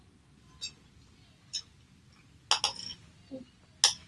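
Chewing a mouthful of food with a few soft mouth clicks, then a metal spoon clinking and scraping against a ceramic bowl, a cluster of clinks a little before three seconds in and the loudest one about four seconds in.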